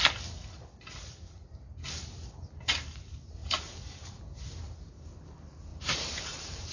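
Long-handled rake scraping through dry cut grass and straw: three sharp scratchy strokes in the first four seconds, then a longer rustling drag about six seconds in.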